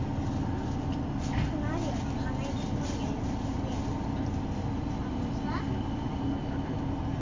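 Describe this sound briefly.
Tama Monorail straddle-beam train heard from inside the car as it pulls away from a station and runs on: a steady low rumble and hum that grows somewhat louder as it gathers speed.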